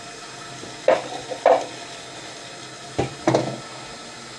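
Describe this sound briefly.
Dishes and cutlery being handled, clinking and knocking at irregular intervals.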